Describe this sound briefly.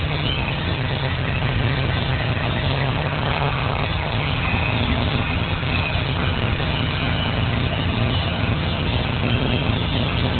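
Outdoor background noise: a steady low rumble with scattered short bird chirps.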